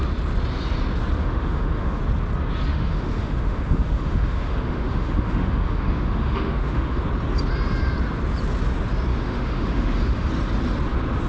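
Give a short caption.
Steady low outdoor rumble, strongest in the deep bass and unbroken throughout, as of wind on the microphone or far-off traffic.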